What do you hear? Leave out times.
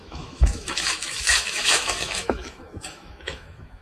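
A trading card pack's wrapper crinkling as it is torn open.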